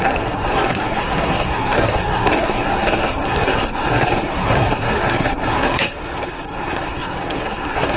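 Pliers working wire ends at a plastic junction box, heard as small handling noises over a steady low rumble. One sharp click comes about five and a half seconds in, after which the rumble is a little quieter.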